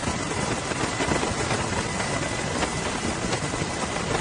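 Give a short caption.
Steady engine-like drone mixed with hiss, even in level throughout, with faint thin high tones running through it.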